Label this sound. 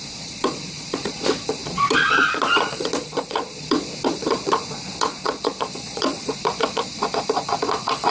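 animal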